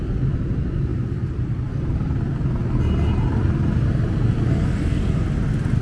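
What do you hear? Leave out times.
City street traffic: motorcycles, cars and motorized tricycles run past with a steady engine and tyre rumble.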